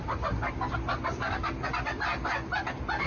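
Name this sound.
chicken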